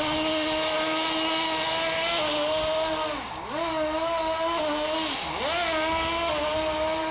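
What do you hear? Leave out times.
Radio-controlled Blizzard model's electric drive motor and gears whining as it drives. The pitch rises and falls with the throttle, and later holds high for long runs.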